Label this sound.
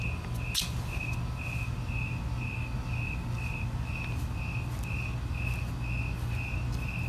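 cricket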